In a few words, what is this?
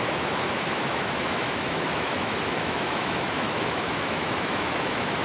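river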